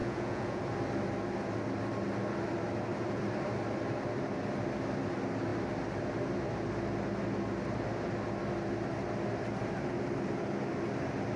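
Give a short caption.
Aluminium rod casting-and-rolling line running.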